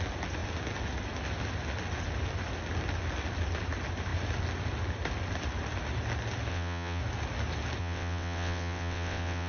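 Steady rain falling, an even patter with scattered individual drop ticks.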